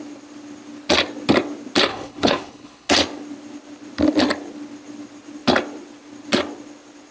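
Computer keyboard keystrokes: a dozen or so short, sharp clicks at an uneven, slow typing pace, sometimes in quick pairs with pauses of up to a second between.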